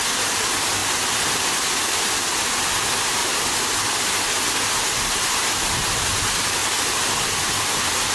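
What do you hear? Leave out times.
Waterfall cascading over rocks into a pool: a steady, even rush of falling water with a bright, hissing edge.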